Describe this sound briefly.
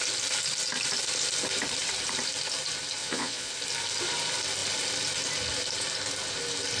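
Sliced onions sizzling in hot oil in a pressure cooker. The hiss is loudest just after they go in and settles a little, with a few light clicks.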